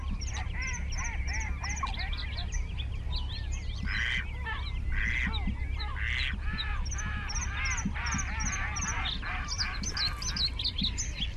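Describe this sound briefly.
Several wild birds chirping and calling over one another, with quick runs of high repeated notes.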